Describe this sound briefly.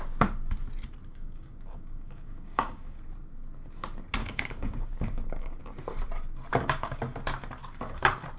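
A sealed trading-card hobby box being unwrapped and opened by hand: plastic wrap crinkling and tearing, and the cardboard box and lid being handled. Irregular knocks and taps run through it.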